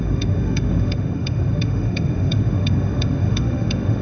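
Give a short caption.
Cabin of a Nissan March 1.2 with its three-cylinder engine running under the steady rumble of engine and road noise.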